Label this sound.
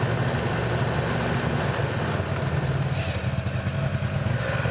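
snowmobile engine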